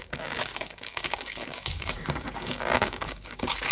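Clear cellophane shrink-wrap on a small cardboard product box crinkling as fingernails pick at it and peel it back: a continuous run of irregular crackles.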